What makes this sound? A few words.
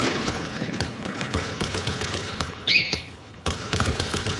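basketball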